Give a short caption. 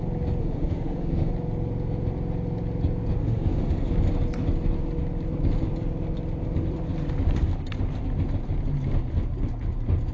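A truck's engine and road rumble heard from inside the cab while driving, carrying a load of brush, with a steady engine hum.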